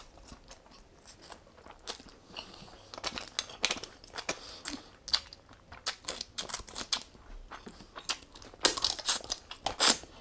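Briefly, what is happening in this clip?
A person chewing and crunching crispy food close to the microphone, with frequent sharp crackles and bites.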